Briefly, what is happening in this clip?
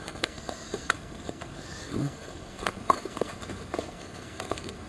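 A sheet of paper crackling and rustling as it is folded and creased by hand, in an irregular string of sharp, crisp clicks.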